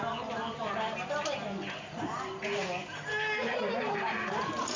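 Indistinct voices talking, with a few light clinks and knocks of enamel pots and bowls being handled.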